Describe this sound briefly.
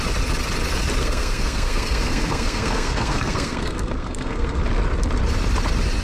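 Downhill mountain bike descending a trail at speed: steady wind buffeting the microphone over tyre rumble on dirt, with frequent knocks and rattles as the bike hits bumps.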